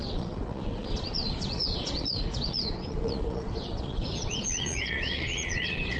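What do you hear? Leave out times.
Sparrows chirping busily and continuously.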